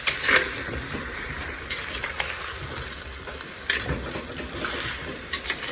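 Cubes of pork sizzling as they fry in oil in a glazed clay cazuela, with a spatula scraping and knocking against the pot now and then as they are stirred.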